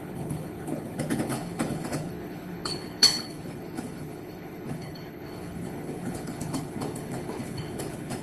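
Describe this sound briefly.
Flour and sugar being mixed by hand in a glass bowl, with scattered sharp clinks against the glass.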